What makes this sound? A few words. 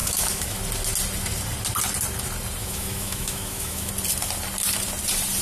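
plastic packet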